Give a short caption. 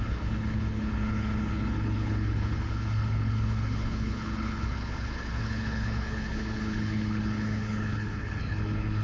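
Lawn mower's small petrol engine running steadily, its level swelling and easing as it moves.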